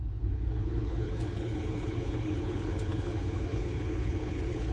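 Cold spark machine switching on as its power cord is plugged in, starting a steady hum about half a second in over a low rumble. There are a few light clicks from the plug being handled.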